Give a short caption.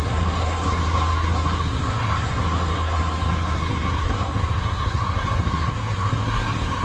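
Diesel locomotive engine running steadily.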